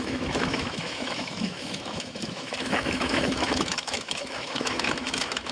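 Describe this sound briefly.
Mountain bike rattling over rocky dirt singletrack: a continuous dense clatter of the bike and the camera shaking on the rough ground, with tyres crunching over dirt and stones.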